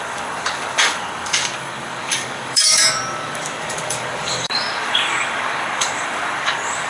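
Scattered light metallic clicks and knocks from cooler-line fittings and tools being handled on a transaxle case, with one louder ringing metal clink about two and a half seconds in.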